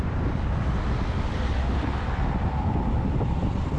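Wind buffeting the microphone while moving along a busy highway, a steady low rumble with road and traffic noise underneath.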